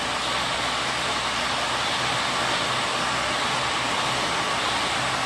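A Perun MKS-1000 single-shaft multi-rip circular saw machine running steadily with its saw shaft spinning: a constant, even machine noise.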